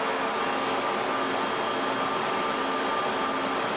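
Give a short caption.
A 1984 Niigata HN50A CNC horizontal machining center running under power as its spindle head traverses up and down the column.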